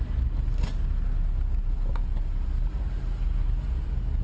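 Steady low rumble inside a Honda Civic's cabin, with a few light clicks as the Sony head unit in the dash is handled.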